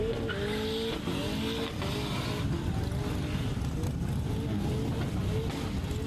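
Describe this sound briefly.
Cars doing burnouts: engines revving hard with tyre squeal and crowd voices.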